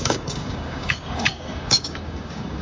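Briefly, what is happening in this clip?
Metal tools and parts clinking and knocking during alternator repair work: a handful of separate sharp strikes over a steady low background.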